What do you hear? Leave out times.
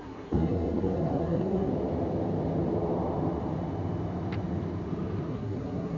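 Distant low rumble of a high-power rocket motor burning high overhead.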